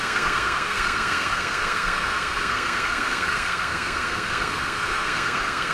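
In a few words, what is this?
waterfall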